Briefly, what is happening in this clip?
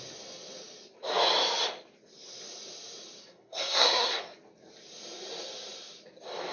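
A balloon being blown up by mouth.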